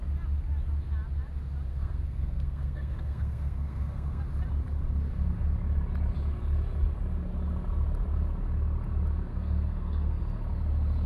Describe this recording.
Fishing boats, Traveling through, Sony PCM D50 + Soundman OKM II